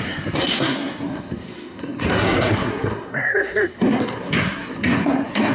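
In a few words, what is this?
thuds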